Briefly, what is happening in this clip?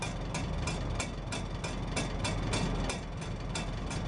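Farmall Super H's four-cylinder engine idling steadily, heard at the exhaust stack as a fast, even train of exhaust pulses. The hinged rain-cap flap on the stack bobs and flutters in the exhaust flow.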